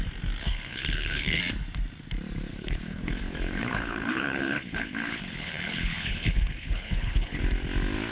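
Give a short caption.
Motocross dirt bike engine revving up and dropping back over and over.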